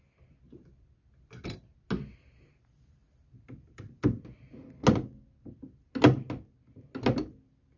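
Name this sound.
train controls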